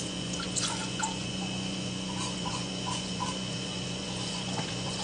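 Milk pouring from a carton into a bowl of liquid cream mixture: a brief splash at the start, then a faint steady pour with a few small drips. A steady hum runs underneath.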